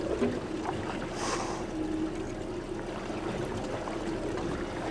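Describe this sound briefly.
Outboard motor running steadily at low speed.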